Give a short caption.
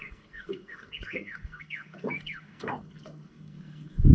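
Birds calling: many short chirps and quick slurred whistles.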